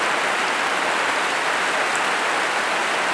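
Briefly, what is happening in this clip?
Steady rain falling, an even hiss.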